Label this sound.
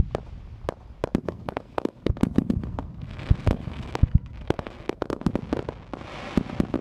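fireworks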